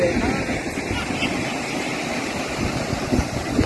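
Wind buffeting a phone microphone over the steady wash of surf breaking on a sandy beach.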